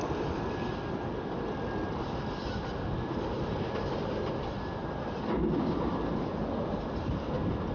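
Auckland Transport AM class electric multiple unit running along the line at a distance: a steady low rumble of the train, with one brief louder rumble a little over halfway through.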